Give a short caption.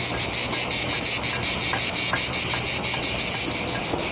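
Chorus of insects in the trees: a steady, rapidly pulsing high-pitched buzz.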